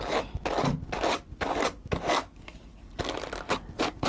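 A pair of Howard wooden hand carders with wire teeth drawn past each other in a rocking motion, the teeth combing through wool fibre to blend red and white colours: a series of short scratchy strokes, with a pause of about a second after the middle.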